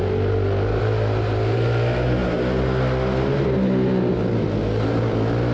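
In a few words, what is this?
dirt bike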